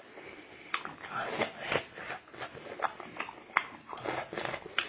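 A person chewing stir-fried silkworm pupae, a string of irregular short crunches and wet mouth clicks.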